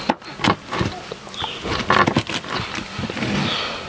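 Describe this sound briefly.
A kitchen knife cutting through peeled pineapple.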